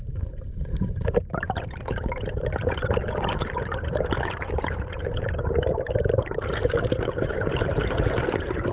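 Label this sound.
underwater water noise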